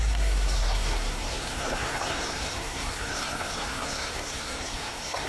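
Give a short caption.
Rushing stream water.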